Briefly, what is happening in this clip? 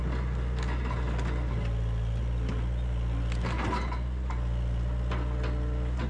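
Hitachi EX75UR mini excavator's diesel engine running at a steady pitch while the bucket digs at a tree stump, with scattered cracks and crunches of roots and soil breaking.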